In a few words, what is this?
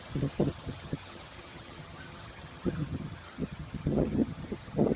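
wind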